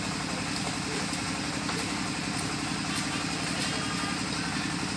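A small engine running steadily at idle, a constant low drone, with a few faint sharp clicks over it.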